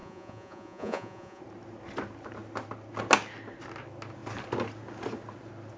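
Plastic bags crinkling and rustling in a string of short bursts as a cat steps and settles on them, loudest about three seconds in, over the Siamese cat's steady low purring.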